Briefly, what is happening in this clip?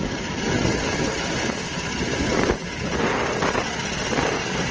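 Fire-rescue truck's engine running steadily while it powers its truck-mounted hydraulic crane lowering a trailer.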